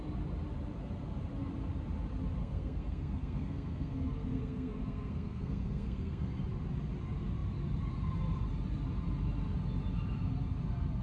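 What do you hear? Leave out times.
Alstom NS-93 rubber-tyred metro train running, heard from inside the car by the doors: a low rumble that grows steadily louder.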